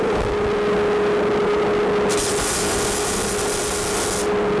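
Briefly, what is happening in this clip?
Millermatic 211 MIG welder in gas-shielded mode welding a steel square-tube frame.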